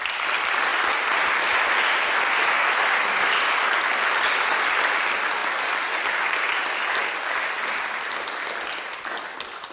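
Audience applause that breaks out at once, holds steady for about eight seconds, then dies away near the end.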